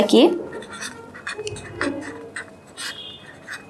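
A woman's voice finishes a sentence in the first half second, then a pen scratches on paper in faint, short, irregular strokes as words are written by hand.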